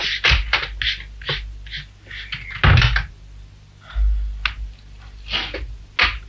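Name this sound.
door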